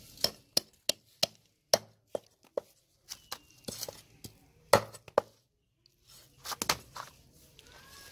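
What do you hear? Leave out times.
Heavy blade chopping through large raw fish on a round wooden chopping block.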